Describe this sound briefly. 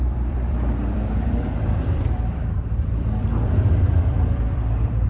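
A pickup truck's engine running under load as it pulls with a kinetic recovery rope on a skid steer stuck in pond mud.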